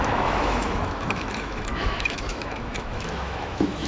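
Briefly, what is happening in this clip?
Street traffic noise.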